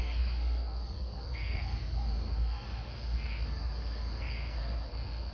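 Insects chirping outdoors: a steady high trill with a short chirp about once a second, over a steady low rumble. A small knock right at the start.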